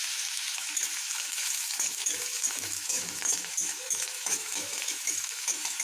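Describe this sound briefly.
Chopped onions sizzling in hot mustard oil in a kadai, stirred with a spatula that scrapes and taps against the pan.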